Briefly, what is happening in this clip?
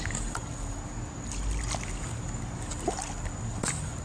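Handling noise while a hooked fish is reeled in: about eight sharp, scattered clicks and knocks from the handheld camera and fishing tackle, over a low steady background hiss.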